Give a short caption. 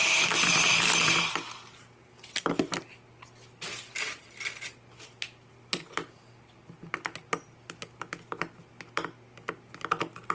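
Electric hand mixer running with its beaters in a bowl of butter.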